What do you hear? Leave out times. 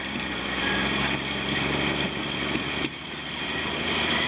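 Diesel engine of a loaded log truck running under load on the road, a steady engine drone whose pitch steps up or down several times, with brief dips in loudness as the note changes.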